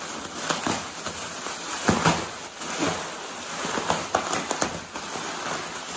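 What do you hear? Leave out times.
Plastic bubble wrap being cut open and pulled away by hand, quite noisy: continuous crinkling with frequent sharp crackles.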